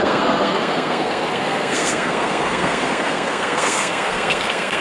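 Shallow sea water lapping and sloshing close to the microphone, a steady even wash of small waves.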